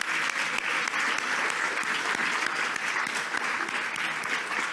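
Audience applauding, with one person's hand claps close to the microphone standing out at about three a second; the applause dies down near the end.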